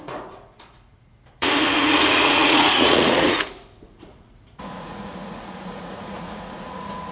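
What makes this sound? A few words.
cordless drill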